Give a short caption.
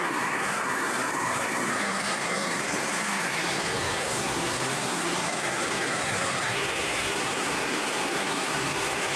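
Small waterfall pouring over rocks into a river pool: a loud, steady rush of falling and splashing water.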